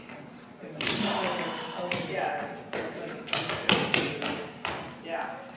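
Juggling balls dropping and bouncing on a hard stage floor: about six irregular thuds with a short echo in a large hall. Quiet voices between the thuds.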